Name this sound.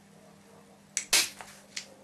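welding torch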